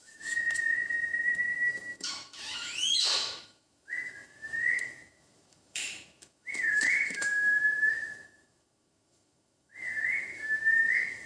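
Four short phrases of clear, level whistled notes, each note held and stepping up a little in pitch, separated by pauses. An Indian ringneck parakeet gives a loud, sharp rising squawk about three and a half seconds in and another at the end.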